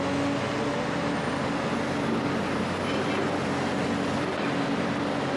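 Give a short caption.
Doosan DX255LC-5 excavator's six-cylinder DL06P diesel running steadily while its demolition grab handles rubble.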